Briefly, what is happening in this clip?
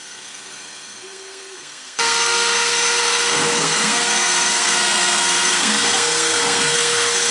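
4-axis CNC mill cutting gear teeth with a small end mill under flood coolant: a steady hiss of cutting and coolant with a constant spindle whine.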